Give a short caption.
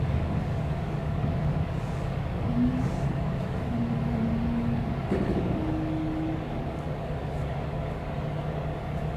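Steady low hum and rumble inside an XPT passenger train carriage at night.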